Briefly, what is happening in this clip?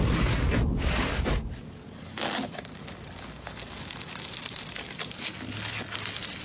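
Hands playing with slime. First a dried, crusted slime shell cracks and crackles as it is broken open.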